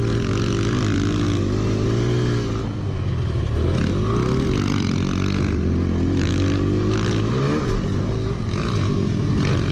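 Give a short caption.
Kawasaki KLX pit bike's single-cylinder four-stroke engine being ridden hard, revving up and falling back again and again as the throttle opens and closes through the turns.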